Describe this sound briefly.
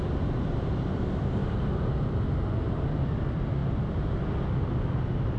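Steady rumble of road noise and wind from riding a motor scooter at low speed through dense motorbike traffic, the rider's own engine and the surrounding scooters blended into one even drone.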